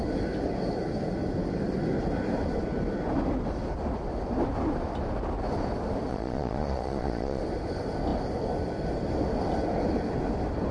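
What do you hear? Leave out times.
The Boeing 727-200F's three Pratt & Whitney JT8D turbofans running steadily at low power, a deep rumble with a thin high whine that slowly creeps up in pitch. Heavy wind buffets the microphone throughout.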